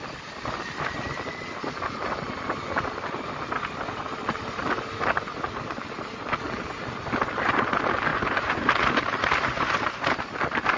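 Wind buffeting the microphone on a moving Yamaha Lexi scooter, with road noise underneath; the buffeting grows louder about seven and a half seconds in.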